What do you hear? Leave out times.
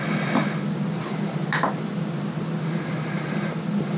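A few sharp, isolated computer mouse clicks.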